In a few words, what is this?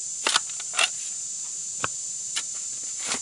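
knocking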